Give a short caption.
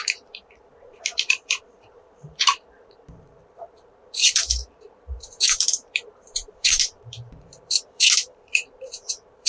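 A craft knife shaving the wood and lead of colored pencils to a point.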